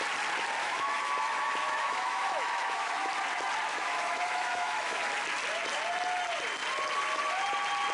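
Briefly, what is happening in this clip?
A large theatre audience applauding steadily.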